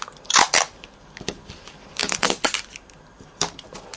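Clear sticky tape being pulled and torn, then pressed down onto card, in short crackly bursts: a close pair about half a second in, a cluster of several just after two seconds, and one more near the end.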